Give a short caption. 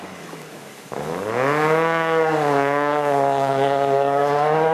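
Rally car engine at high revs.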